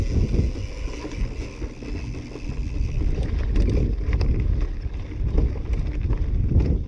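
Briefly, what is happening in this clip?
Wind buffeting a mountain bike's action camera microphone while riding over grass, a heavy uneven rumble with scattered knocks and rattles from the bike.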